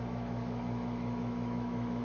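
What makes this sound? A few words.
ventilation fan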